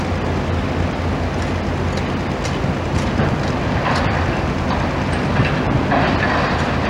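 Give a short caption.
Komatsu demolition excavator's diesel engine and hydraulics running steadily under load while its grapple tears at a building.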